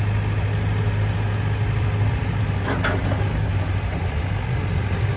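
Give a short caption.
Hyundai R145LCR-9A hydraulic excavator's diesel engine running under working load as the boom, arm and bucket are moved and the upper structure slews.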